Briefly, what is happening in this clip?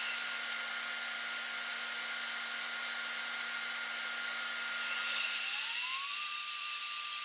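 Wood router cutting a wooden dowel that turns between lathe centres on a jig, with its dust-extraction hose drawing air: a loud machine noise with several steady whines.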